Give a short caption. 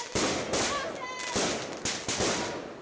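Consumer fireworks going off in quick succession: a rapid string of sharp bangs and crackles as rockets launch and burst.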